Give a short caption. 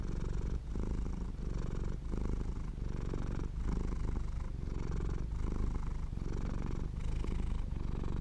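A domestic cat purring faintly in an even, pulsing rumble while fingers scratch and stroke its fur.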